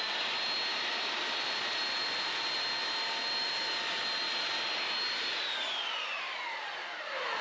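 Handheld electric belt sander running with a steady high whine as it barely touches the edge of a thin lauan plywood template. About five and a half seconds in it is switched off and winds down with a falling whine.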